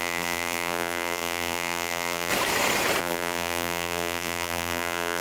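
Steady soft hiss of small waves lapping and light wind on the lake, with a faint thin high tone that fades out about three and a half seconds in.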